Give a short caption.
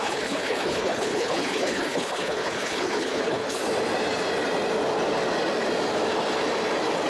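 Freight train of tank cars and covered hoppers rolling past steadily, its wheels clattering on the rails, with a faint high-pitched wheel squeal over the rumble.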